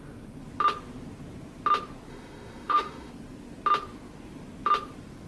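F3K contest timer beeping once a second, five short beeps of the same pitch, counting down the last seconds of prep time. A longer, louder tone starts right at the end as the timer switches to test time.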